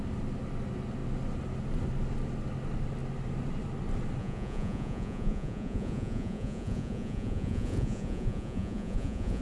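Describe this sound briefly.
Interior sound of a MAN NG313 articulated city bus on the move: its MAN D2866 inline-six diesel engine (310 hp) driving through a ZF 5HP592 five-speed automatic gearbox.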